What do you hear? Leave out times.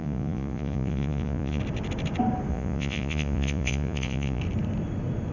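Newborn kittens stirring.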